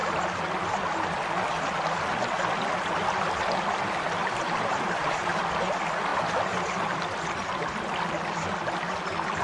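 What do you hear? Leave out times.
Steady flowing-water ambience, a continuous even rush like a stream, with no change in level.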